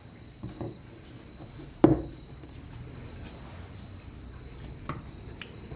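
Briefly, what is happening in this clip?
Rusty cheap-metal replica revolver being worked apart by hand on a wooden workbench: a handful of sharp knocks and clacks as the parts are handled and set down.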